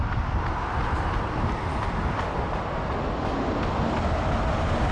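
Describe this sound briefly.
Steady city road-traffic rumble.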